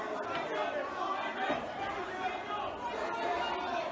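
Crowd chatter: many people talking at once in a crowded room, a dense babble of overlapping voices with no single voice standing out.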